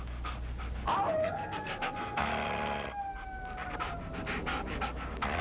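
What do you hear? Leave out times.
Canine howling: two long howls, each sliding slowly down in pitch.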